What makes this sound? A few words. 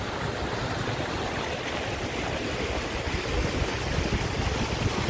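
stream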